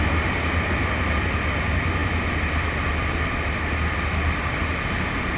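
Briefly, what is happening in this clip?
Motorcycle engine running at low speed as the bike rolls up a steel ramp and onto a ferry's car deck.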